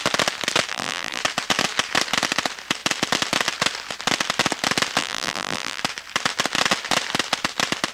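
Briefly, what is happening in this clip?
Firecrackers going off on the ground: dense, rapid popping that runs almost without a break.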